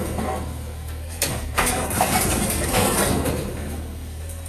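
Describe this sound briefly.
Yanmar SV18 mini excavator's three-cylinder diesel engine running steadily.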